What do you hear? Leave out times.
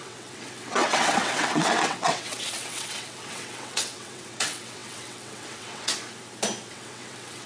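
Used tea bags landing and slapping on a laminate kitchen worktop: scattered single taps and clicks.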